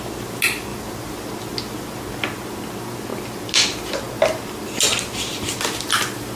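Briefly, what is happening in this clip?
A handful of faint, scattered clicks and crinkles from a plastic water bottle being handled and drunk from.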